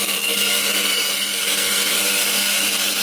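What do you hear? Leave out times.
IFB front-load washing machine's drum motor running and sparking.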